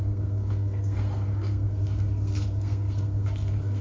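A Pomeranian dog chewing and mouthing bits of mortadella taken from a hand, with soft wet smacks and clicks, over a steady low electrical hum.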